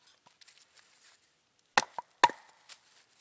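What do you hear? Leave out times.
Hatchet blade chopping into a split log on a stump, shaping a wooden mallet handle.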